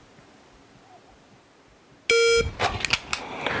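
The MantisX shot-timer app gives a single short start beep about two seconds in, after a wait with only room tone. A quick run of clicks and rustles follows as the pistol is drawn from the holster and dry-fired at the target.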